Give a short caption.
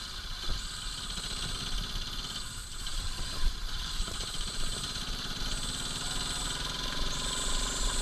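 Bajaj Pulsar RS200's single-cylinder engine running at low speed while the bike rides over a rough dirt and gravel track. Wind rumble on the microphone runs alongside it.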